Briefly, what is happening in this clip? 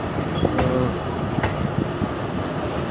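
Ordinary passenger train running on the rails, a steady rumble of wheels and carriages.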